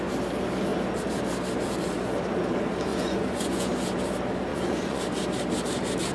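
A cloth rag rubbing and wiping a screwdriver handle: faint, irregular scratchy strokes over a steady low hum.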